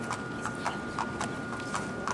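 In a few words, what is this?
horse hooves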